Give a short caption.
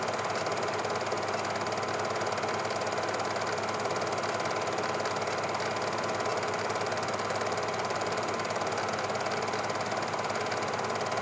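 Cine film projector running with a steady, rapid mechanical chatter.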